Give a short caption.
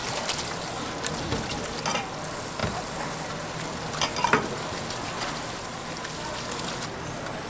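Spray faucet running a steady stream of water onto freshly cooked thin noodles in a stainless steel colander while they are rinsed and rubbed by hand, with a few light knocks.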